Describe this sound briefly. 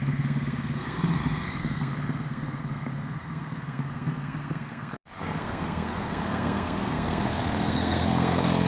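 Road traffic passing on a wet road: motorcycles and a car go by first.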